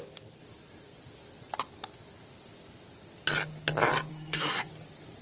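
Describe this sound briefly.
Sliced onions sizzling in hot oil in a black wok, with a perforated metal ladle clicking and scraping against the pan as they are stirred.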